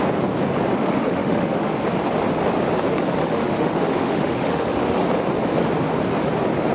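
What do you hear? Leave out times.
Steady wind rushing and buffeting over the microphone, with no break.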